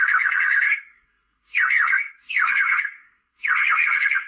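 3D-printed whistle blown in four short blasts, the first about a second long, each a warbling trill of quick falling chirps. It sounds cleanly even with print stringing still left inside it.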